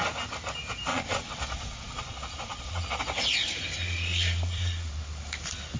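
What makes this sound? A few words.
paintbrush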